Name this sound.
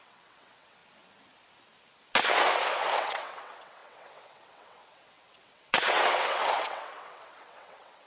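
revolver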